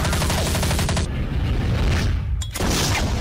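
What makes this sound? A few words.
gunfire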